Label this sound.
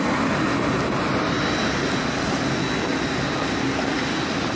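traffic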